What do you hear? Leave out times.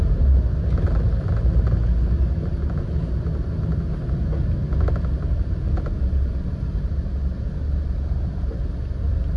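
Scania N94UD double-decker bus heard from inside while it drives.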